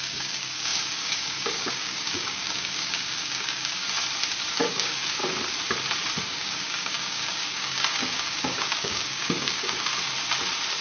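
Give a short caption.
Stir-frying in a metal wok: a steady sizzle, with sharp clicks and scrapes of the spatula against the pan.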